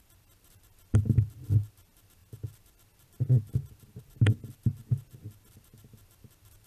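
Dull, muffled knocks and thumps against a dashcam's sealed plastic food-container housing held underwater. They come in two clusters, about a second in and again around three and a half to four and a half seconds in, and each cluster has one sharper click.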